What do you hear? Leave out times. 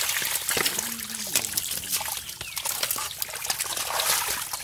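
Shallow muddy water splashing, sloshing and trickling as bowls and hands scoop through a dense mass of wriggling stinging catfish, with many small irregular wet splashes and water dribbling off the lifted bowls.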